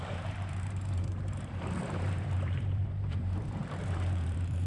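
A sportfishing boat's engine running steadily, a constant low drone, with a rushing hiss of wind and water over it.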